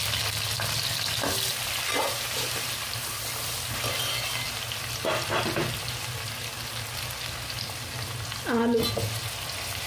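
Sliced onions, green chillies and whole spices sizzling steadily in hot oil and ghee in an aluminium pot, with a steel spoon stirring and scraping against the pot a few times. One louder ringing knock about eight and a half seconds in.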